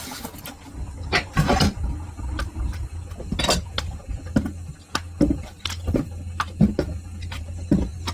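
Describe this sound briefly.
Kitchen tap running into a stainless steel sink while mushrooms are rinsed by hand.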